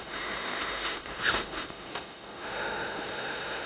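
Spinning reel and tackle being worked, a mechanical rustling and clicking, with one sharp, loud snap about two seconds in.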